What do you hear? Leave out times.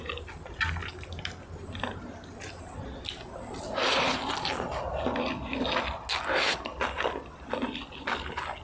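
Close-miked eating: chewing and biting a mouthful of fried rice vermicelli with bean sprouts, with irregular mouth clicks and small crunches.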